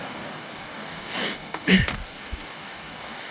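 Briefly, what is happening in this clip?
Steady rush of a mountain stream running below the trail.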